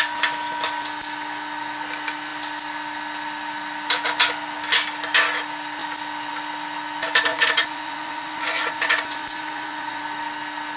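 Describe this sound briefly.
TIG welding arc buzzing steadily on a steel engine mount bracket.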